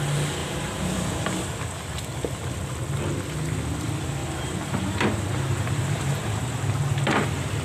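Chicken adobo with potatoes simmering in a pan, a steady low hum under a soft bubbling hiss. A wooden spatula knocks sharply against the pan twice, a little after the middle and near the end.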